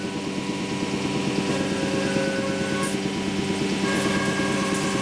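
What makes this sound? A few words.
CNC router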